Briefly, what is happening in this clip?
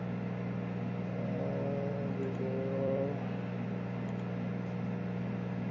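Steady electrical hum of running workshop equipment, the laser cutter setup's fans or pump, with a few faint clicks as the control software is worked with the mouse.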